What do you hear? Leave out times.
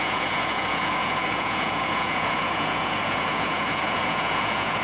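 Boat engine running steadily at speed on open water: a continuous, even engine drone over rushing noise.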